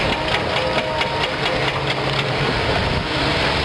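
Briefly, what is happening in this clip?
Kobelco SK200 hydraulic excavator's diesel engine running steadily while it works, swinging and loading stone.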